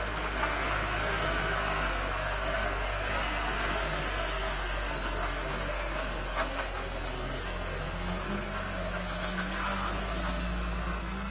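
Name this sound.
truck engine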